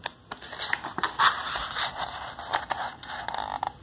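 Paper page of a picture book being turned by hand: a couple of light clicks, then paper rustling and sliding for about three seconds.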